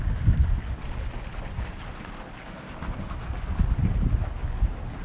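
Wind buffeting the microphone in two gusts, the first at the start and the second about halfway through, over the steady splashing of a small fountain jet.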